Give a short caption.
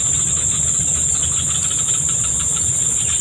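Steady, high-pitched chorus of insects.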